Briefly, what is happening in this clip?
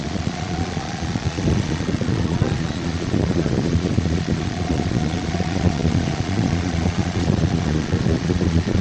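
Steady engine and road noise of a small motor vehicle that the camera rides on, loud and continuous throughout: a lot of noise.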